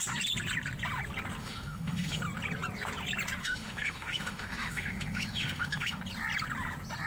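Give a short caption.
A colony of budgerigars chattering nonstop, with many short, overlapping chirps and sharper calls.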